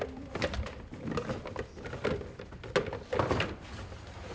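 Loose doll hands clattering and knocking against each other and the cardboard box as a hand rummages through them: irregular clicks and knocks, a few sharper ones, one near the end.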